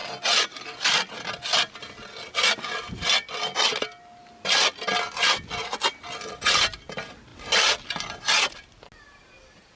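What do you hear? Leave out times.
A mattock blade chopping into roots and earth.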